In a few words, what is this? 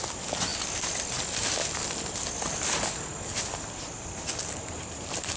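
footsteps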